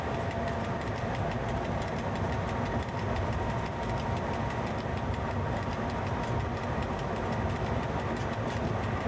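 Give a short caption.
Steady running noise in the cab of an FS E.656 electric locomotive moving at speed, with a whine of several held tones over it, one of which rises slightly in pitch.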